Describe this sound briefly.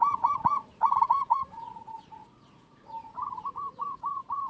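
Zebra dove (perkutut) cooing: repeated phrases of rapid, evenly spaced staccato notes, some loud and some fainter.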